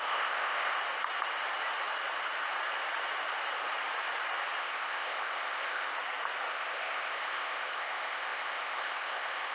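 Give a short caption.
Headwater mountain stream running over boulders and small cascades: a steady rush of water.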